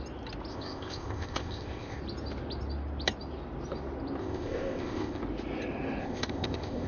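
Small birds chirping in the background, with a few sharp metallic clicks and knocks from a wrench on the crank pulley bolts. The loudest click comes about halfway through, and a quick cluster comes near the end.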